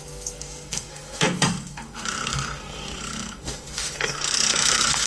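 Interior door's knob and latch clicking as the door is opened: one sharp click about one and a half seconds in, a few fainter clicks later, and a soft hiss of noise over the last couple of seconds.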